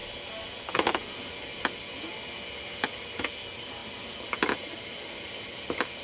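Handheld camcorder handling clicks: sharp, irregular clicks, some in quick pairs, the loudest about a second in and again about four and a half seconds in, over a steady hiss of recording noise.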